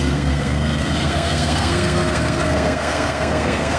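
A car engine running at a steady low speed, its even, low note holding with only slight shifts in pitch.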